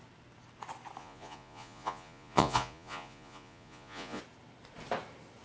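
Thin plastic lid being pressed down onto a plastic deli cup: a string of light clicks and crackles, with one sharper snap near the middle, then a few more as the cup is handled.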